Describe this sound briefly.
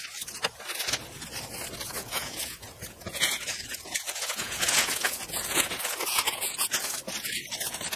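Thin plastic masking sheeting crinkling and rustling as it is pressed and smoothed by hand onto masking tape, in a dense run of irregular crackles.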